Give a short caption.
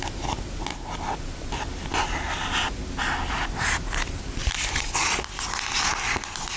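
Long acrylic nails tapping and scratching on the cover of an eyeshadow palette, close to the microphone: many quick, irregular taps with short scratchy strokes between them.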